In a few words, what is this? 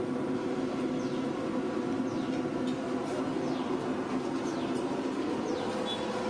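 gas burner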